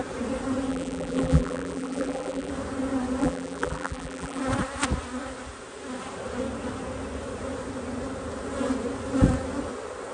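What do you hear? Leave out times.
A colony of honey bees buzzing around an opened hive: a steady hum of wingbeats, broken by a few sharp knocks.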